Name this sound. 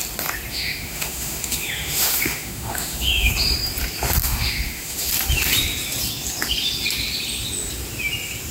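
bird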